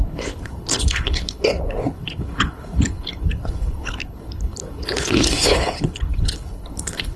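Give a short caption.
Close-miked eating of pork-bone gamjatang.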